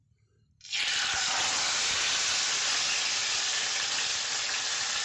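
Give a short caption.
Masala-coated Indian mackerel frying in shallow hot oil in a pan, a loud, steady sizzle.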